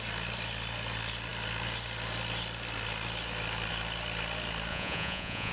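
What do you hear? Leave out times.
Al-Ghazi tractor's diesel engine running steadily under load while pulling a disc harrow through dry, cloddy soil.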